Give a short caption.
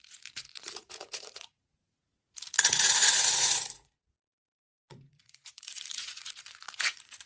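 Small round beads rattling and clinking as they are poured out of plastic bottles into the cups of a metal muffin tin.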